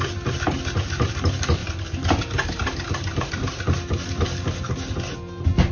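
Red cabbage being shaved on a handheld plastic slicer: rapid, steady back-and-forth rasping strokes as the blade cuts thin shreds. The strokes stop shortly before the end, followed by a couple of louder knocks.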